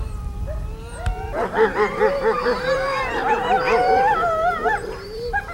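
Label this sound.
wolf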